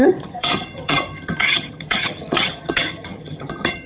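Metal spoons and forks clinking and scraping on ceramic plates during a meal: about ten sharp clinks, each with a brief ring. A short rising hum of a voice comes at the very start.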